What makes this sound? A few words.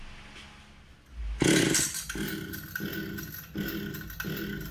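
chainsaw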